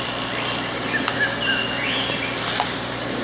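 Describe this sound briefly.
Steady high-pitched chorus of crickets, with scattered short bird chirps.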